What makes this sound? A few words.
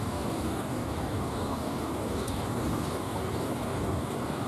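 waves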